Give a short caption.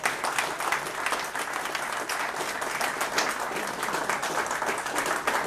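Small audience applauding.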